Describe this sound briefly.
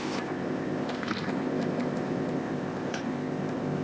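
Clear soup heating in a small aluminium pot on a gas burner: a steady hiss from the flame and warming liquid, as small bubbles start to form.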